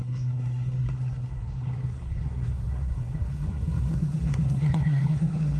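Dodge B300 Minnie Winnie motorhome's V8 engine running as it pulls slowly up the driveway, a low steady rumble that grows louder over the last couple of seconds as it comes alongside.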